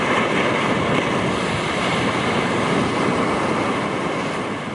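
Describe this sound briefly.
Shorebreak waves breaking and washing foam up a sandy beach: a steady rush of surf.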